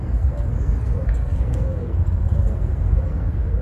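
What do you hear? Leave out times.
A dove cooing.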